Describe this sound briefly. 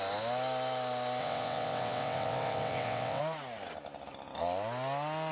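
Petrol chainsaw revved to full throttle.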